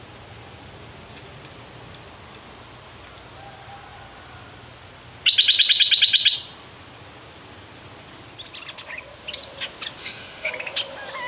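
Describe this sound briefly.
Bulbuls calling.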